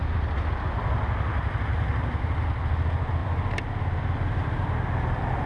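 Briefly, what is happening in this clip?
Motorcycle engine running at low revs while the bike waits in traffic.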